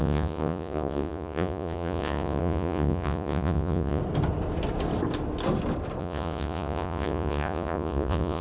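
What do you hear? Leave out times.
Workboat engine running steadily, with frequent clattering knocks of oyster shells being culled and sorted on a wooden culling board.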